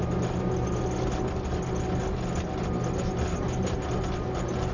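Fiat Seicento Sporting Abarth's 1.1-litre four-cylinder engine idling, a steady even note that does not rise or fall.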